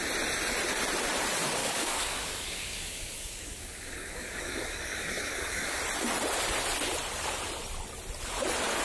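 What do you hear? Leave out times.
Small waves of a calm sea washing up a sandy shore.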